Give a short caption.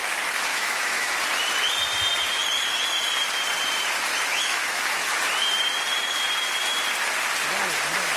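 Theatre audience applauding steadily.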